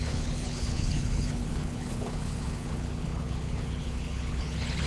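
Radio-controlled stadium trucks running on a dirt track: a faint high, gliding motor whine over a steady low hum.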